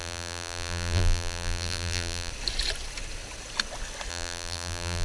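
Water lapping and dripping around a sea kayak, with scattered small splashes and clicks over a steady low rumble.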